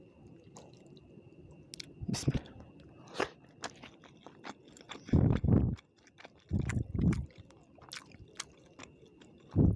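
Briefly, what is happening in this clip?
Close-miked eating of tilapia fish curry with rice by hand: fingers squishing and tearing the soft curried fish and mouth chewing, with many small wet clicks and a few loud low thumps. A faint steady high whine runs underneath.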